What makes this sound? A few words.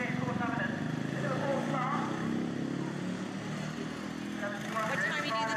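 lawn mower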